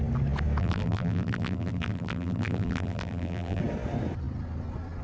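Car tyre rolling over a row of water balloons, bursting them one after another: a string of sharp pops about three a second, over the low hum of the car's engine. The pops and the hum die away about three seconds in.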